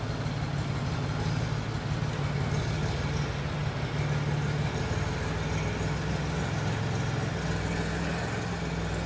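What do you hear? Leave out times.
Force Orchard 25 DLX tractor's three-cylinder, four-stroke direct-injection diesel engine idling, a steady engine note.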